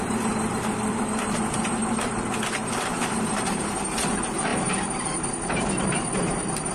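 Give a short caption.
Heavy diesel machinery running: first a backhoe loader's engine with a steady hum.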